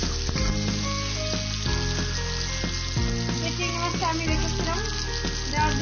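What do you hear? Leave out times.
Chopped onion, green chillies and small shrimp sizzling steadily in hot oil in a steel wok, with a spatula stirring through them.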